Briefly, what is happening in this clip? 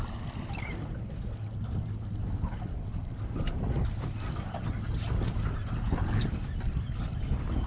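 Boat engine idling with a low steady hum, with wind buffeting the microphone and water splashing at the hull.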